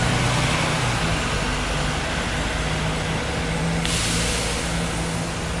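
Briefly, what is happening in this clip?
Street traffic with a double-decker bus driving past close by.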